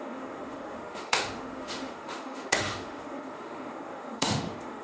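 Heavy knife chopping down through a large river fish behind the head: three hard chops about a second and a half apart, each a sharp knock onto the floor beneath.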